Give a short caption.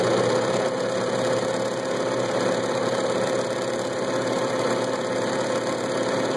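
Vintage Bernina Record 830 sewing machine running steadily as it stitches through fabric.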